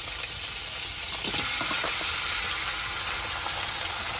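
Raw chicken pieces sizzling as they are tipped into hot oil and onions in a wok, the frying hiss growing louder about one and a half seconds in as more chicken lands in the pan. A couple of light knocks are heard early on.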